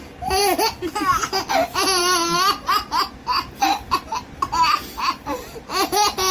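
Baby laughing: a string of short high-pitched giggles with a few longer, wavering laughs.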